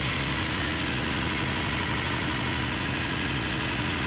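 Thermo King Precedent S-700 trailer refrigeration unit's diesel engine running steadily, heard close up, just after starting with its alarm codes cleared.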